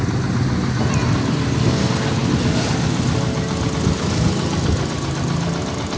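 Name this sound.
motorcycle engine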